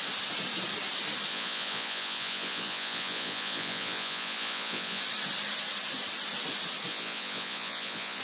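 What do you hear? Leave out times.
Flywheel of a Voronezh KB8546 4000-tonne hot forging press spinning with the press idle, a steady hiss with no press strokes.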